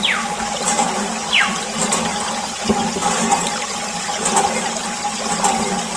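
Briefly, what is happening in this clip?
A thin stream of water from a small tube pours and splashes onto a sand-covered toy tractor, a steady rushing hiss.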